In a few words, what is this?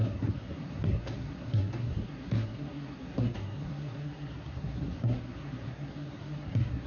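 water bottle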